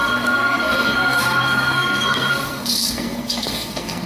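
Aerial ropeway cabin running along its steel cables: a steady, high squealing whine made of several tones, which dies away about three seconds in.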